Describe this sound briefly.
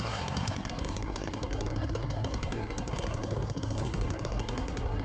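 Two-stroke chainsaw cutting through tree stumps near the ground, the engine revving up and falling back over several cuts, with one long full-throttle stretch.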